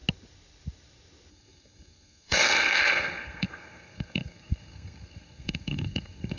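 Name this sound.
gunshot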